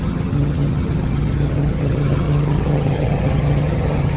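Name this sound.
engine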